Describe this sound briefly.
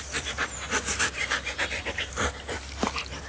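Siberian husky panting in quick, steady breaths.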